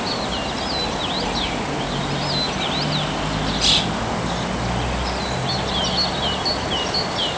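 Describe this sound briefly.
Birds chirping and singing over a steady outdoor hiss, with short repeated calls and trills throughout.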